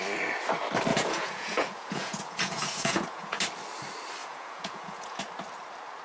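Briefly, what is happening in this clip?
Handling noise from a camera being moved and set in place by hand: irregular knocks and clicks with faint rustling.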